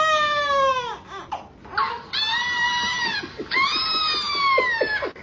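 Baby crying: four long wailing cries, each falling in pitch at its end, with short gasps between them.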